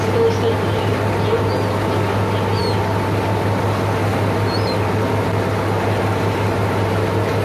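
Tour boat's engine running with a steady low drone, with a few faint short high cries from the gulls following the wake.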